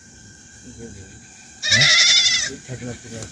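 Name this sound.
goat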